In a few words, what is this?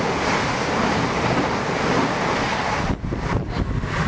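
electric train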